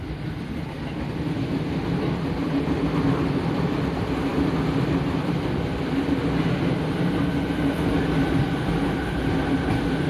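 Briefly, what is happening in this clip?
Electric commuter train pulling out of the platform and gathering speed.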